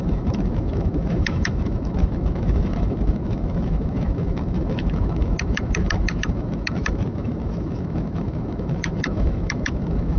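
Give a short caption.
Steady low roar of a jet airliner's engines and rushing air, heard from inside the passenger cabin.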